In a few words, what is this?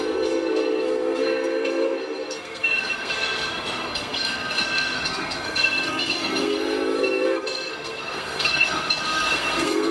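steam whistle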